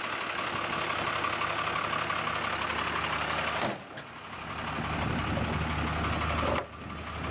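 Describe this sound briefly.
A 2000 Freightliner fuel truck's diesel engine idling steadily.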